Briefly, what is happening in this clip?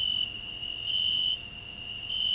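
Crickets chirping.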